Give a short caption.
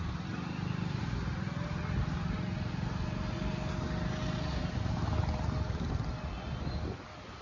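Road traffic.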